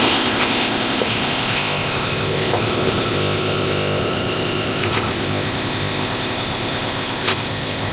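A steady electrical hum with several steady overtones, broken only by a few faint clicks.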